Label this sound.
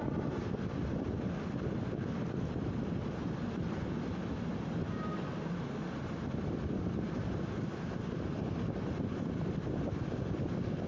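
train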